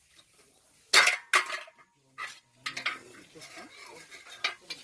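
Metal clanking: a thin metal bar knocking against the metal stands it rests on, two loud clanks a little after a second in, then lighter clinks.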